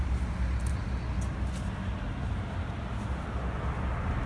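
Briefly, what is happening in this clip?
Road traffic on a town street: a steady rumble of cars.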